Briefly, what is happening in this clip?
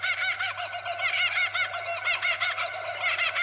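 Birds calling outdoors.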